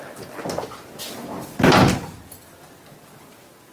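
A door slams shut once, hard, about two seconds in, after a few faint handling sounds.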